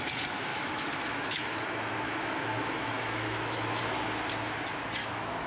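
A few light clicks and knocks from a car radiator being handled, over steady background noise with a faint low hum.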